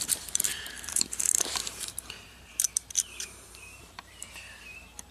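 Light clicks and handling noise as multimeter test probes are set against the slip rings of a motorcycle alternator rotor to measure its resistance.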